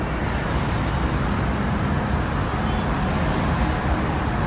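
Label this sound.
bird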